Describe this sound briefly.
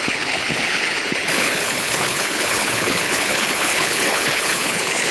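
River water flowing over stones: a steady, even rush of running water.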